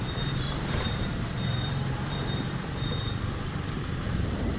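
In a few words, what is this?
traffic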